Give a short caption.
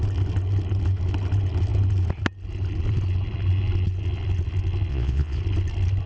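Mountain bike running fast downhill over a dirt and gravel trail, heard from a low-mounted action camera: a steady, loud rumble of knobby tyre on gravel and wind on the microphone, with the bike rattling over the bumps.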